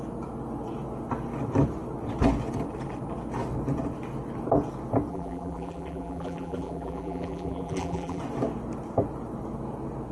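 Eating at close range: hands handling and biting fried shrimp and fries, with a few short, sharp clicks and knocks, the loudest about four and a half seconds in, over a steady low hum.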